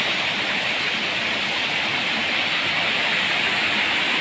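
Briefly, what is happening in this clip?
Waterfall and the shallow cascades below it pouring over rocks: a steady rush of water.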